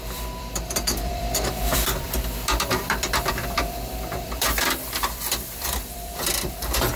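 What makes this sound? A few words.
brazing torch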